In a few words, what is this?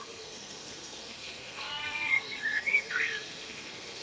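bird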